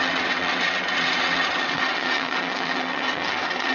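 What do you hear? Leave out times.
Panasonic FV-40AFU 16-inch industrial exhaust fan running, its motor giving a steady hum under the rush of air through its open shutter louvres.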